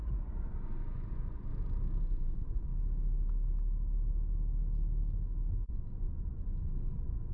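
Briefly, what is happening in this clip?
Car driving on city streets, heard inside the cabin: a steady low rumble of engine and tyres.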